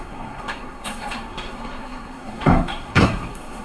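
A wardrobe door being handled and shut: a few faint clicks, then two sharp knocks about half a second apart, the second the louder.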